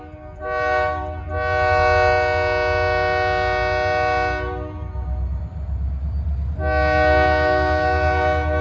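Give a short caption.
Diesel locomotive horn sounding for a grade crossing, several notes at once.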